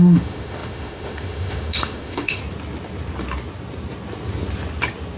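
A short closed-mouth "mm" hum right at the start, then two sharp clicks of a metal fork against a glass baking dish about two and two and a half seconds in, with fainter ticks of the fork on the glass later.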